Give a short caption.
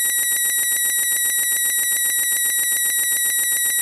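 A boy's high-pitched squeal, drawn out into one unbroken tone that never changes pitch, with a fine rapid flutter.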